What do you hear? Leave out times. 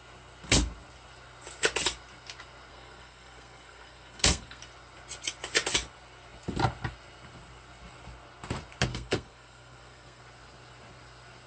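A cassette deck being handled and worked on by hand: irregular sharp clicks and knocks of its parts, some single and some in quick clusters, over a steady low hum.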